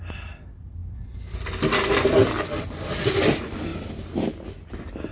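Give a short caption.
Plastic snow shovel scraping and pushing through heavy snow.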